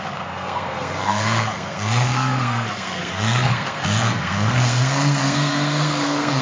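Big-tyred mud truck's engine revving in repeated surges, the pitch climbing and dropping several times, then held high for about two seconds near the end as the truck pushes through the mud pit.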